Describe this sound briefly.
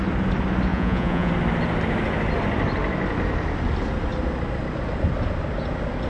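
City street traffic: a steady hum of vehicle engines and tyre noise.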